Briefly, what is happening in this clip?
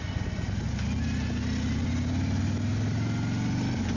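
Motorcycle engine running at road speed, with wind rushing over the microphone.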